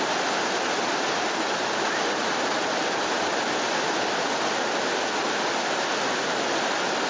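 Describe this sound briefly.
Swollen brown floodwater rushing through a river channel in a steady roar.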